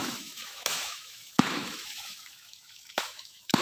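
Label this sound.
pole splash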